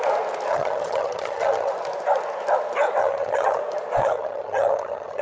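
Soft Coated Wheaten Terriers barking in short repeated yaps, one every half second to a second, over a steady background of hall noise.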